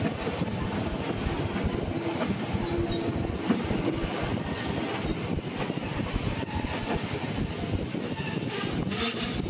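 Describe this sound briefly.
Rhaetian Railway Bernina line train running through tight curves, its wheels squealing in a steady high tone over the continuous running noise of the cars on the track.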